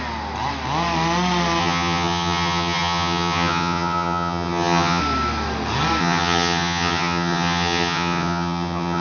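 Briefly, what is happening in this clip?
Two-stroke chainsaw cutting tree limbs, its engine revving up and falling back over and over, over a steady low engine hum.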